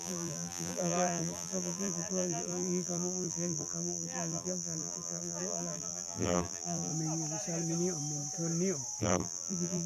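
A man talking steadily over a constant high-pitched insect drone.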